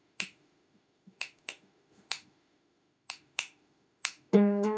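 Finger snaps keeping time, about seven of them in a loose rhythm, then an acoustic guitar starts strumming chords about four and a half seconds in.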